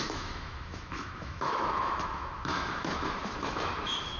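Tennis serve and rally on an indoor court: a serve struck just after the start, then sharp racket hits and ball bounces every second or so, each echoing in the hall. A brief squeak, likely a shoe on the court surface, comes near the end.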